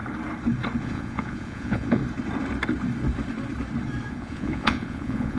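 A Farr 280 sportsboat sailing hard, with water rushing along the hull and wind on the microphone. Scattered light knocks come through about once a second, the sharpest about four and a half seconds in.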